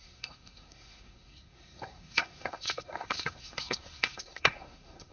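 Stone roller crushing garlic cloves on a wet flat grinding stone: irregular cracks and knocks of stone on stone, starting about one and a half seconds in, the sharpest knock near the end.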